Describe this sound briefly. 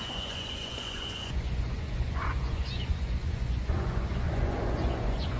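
Spliced wild-bird ambience. It opens on a steady high tone.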